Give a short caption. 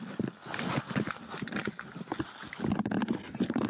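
Footsteps of a hiker descending a rough mountain trail.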